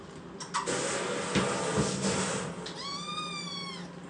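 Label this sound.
kitten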